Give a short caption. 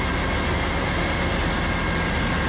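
A semi truck's diesel engine idling steadily: a low, even rumble with a faint steady whine above it.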